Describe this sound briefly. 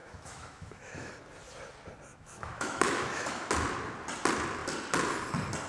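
A squash ball volleyed against the front and side walls in turn.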